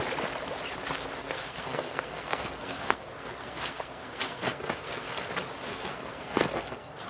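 Clothes rustling as a man pulls off his jacket and shirt, with feet shifting in leafy undergrowth: soft, scattered rustles and small crackles.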